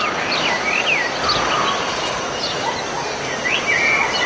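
Small birds chirping, with quick high calls that rise and fall, scattered over a steady outdoor background hiss.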